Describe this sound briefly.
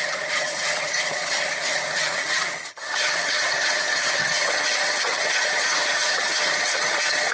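DEC PC04 paper tape reader running, its stepper motor advancing the punched tape through the read head in a rapid, even stream of clicks over a steady hum.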